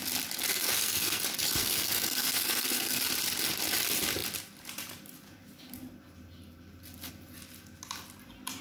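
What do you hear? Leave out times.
Black plastic bubble-wrap packaging being crumpled and handled.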